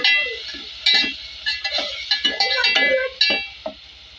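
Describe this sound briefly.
A metal spoon stirring and scraping masala in a metal cooking pot, knocking against the pot's sides and bottom in short, irregular clinks with a metallic ring.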